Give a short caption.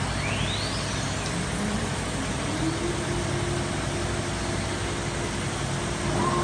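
CNC wood router with a linear automatic tool changer running.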